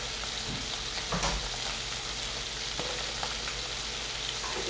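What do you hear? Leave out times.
Bone-in chicken thighs and drumsticks sizzling skin side down in an electric skillet set to 400 °F.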